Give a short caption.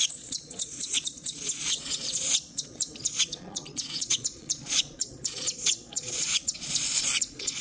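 Three-week-old cockatiel chicks giving raspy begging calls during hand-feeding.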